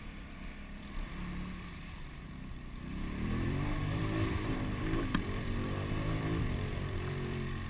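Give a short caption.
ATV engines running as quads ride a trail.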